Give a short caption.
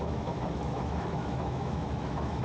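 Kawasaki Heavy Industries & Nippon Sharyo C151 MRT train running steadily at speed, heard from inside the car: a continuous wheel-on-rail rumble, mostly low-pitched.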